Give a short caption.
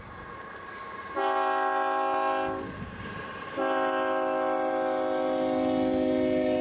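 Union Pacific coal train: the locomotive's horn sounds three blasts.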